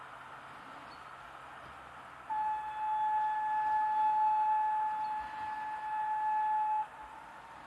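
Steam locomotive whistle blown as one long steady note of about four and a half seconds, starting about two and a half seconds in and briefly dipping before it cuts off, over a low hiss.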